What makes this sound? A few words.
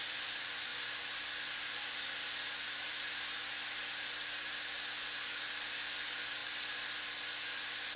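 fog machine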